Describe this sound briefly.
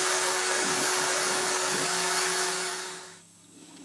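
CNC engraving spindle running at high speed while its bit cuts lettering into a plastic sheet: a steady whine over a wide hiss, with a rough, fluctuating cutting noise underneath.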